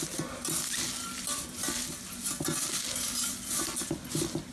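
Hands squeezing and kneading green flower clusters with salt and sugar in a stainless-steel pot, mixing them in for pickling. It is a soft, crackly rustling with many small irregular ticks and knocks.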